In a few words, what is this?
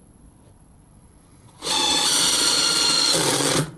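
cordless screwdriver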